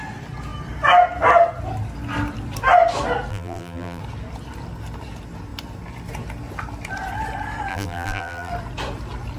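A rooster crowing: a few short, loud calls between about one and three seconds in, then one long call that falls slightly in pitch toward the end.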